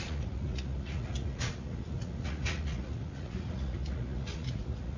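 Potato peeler scraping bad spots off small yellow potatoes in short, irregular strokes, over a steady low hum.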